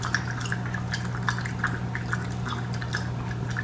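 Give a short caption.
Aquarium filter bubbling: faint, irregular drips and plinks of bubbles breaking at the water surface, over a steady low hum.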